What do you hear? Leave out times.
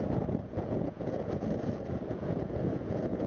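Steady wind buffeting the microphone, mixed with the running of an approaching Comeng electric suburban train.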